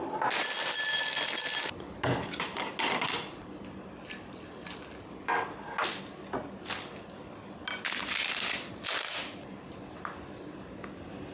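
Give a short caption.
Ceramic bowls and tableware knocking and clinking as they are set down and handled on a wooden table, in a string of short sharp sounds.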